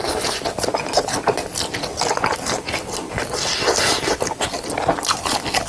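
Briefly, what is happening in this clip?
Close-miked eating: crunchy bites and chewing with wet clicks and crackles, uneven and continuous.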